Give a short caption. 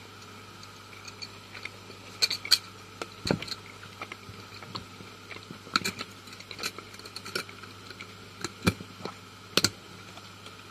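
Scattered light clicks and knocks from hands handling a glass clip-top jar of licorice sweets and its wire clasp.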